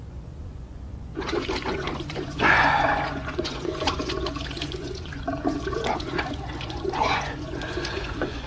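Bathroom washbasin tap running, with water splashing as hands scoop it up to wash the face. The sound is quiet and comes in about a second in.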